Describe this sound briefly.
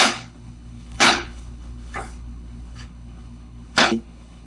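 Cleaver chopping garlic on a wooden cutting board.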